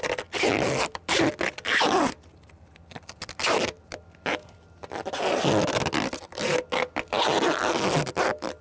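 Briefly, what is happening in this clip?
Duct tape pulled off the roll in long ripping strips, over and over with short pauses, as it is wrapped around a timing disc on an aircraft propeller spinner.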